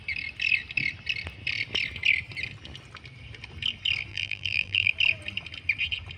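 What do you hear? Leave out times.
Birds chirping and squawking in rapid clusters of high notes, with faint clicks from a dog eating rice off a plastic plate.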